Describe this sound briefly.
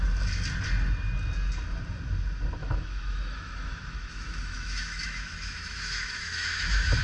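CAT 299D3 compact track loader working: its diesel engine and hydraulics run steadily with a constant high whine over a low rumble.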